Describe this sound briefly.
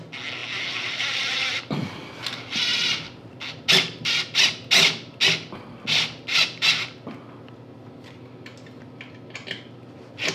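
Cordless DeWalt Atomic driver spinning T27 bolts into a snowblower's electric starter mounting.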